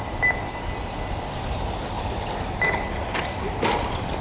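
Radio-controlled short-course race trucks running on the track under a steady background noise, with several short sharp knocks, a few of them carrying a brief high ping: at the start, half a second in, and near three and four seconds.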